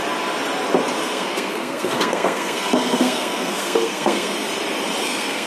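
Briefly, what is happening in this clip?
Automatic tape-roll shrink-wrap packing machine running.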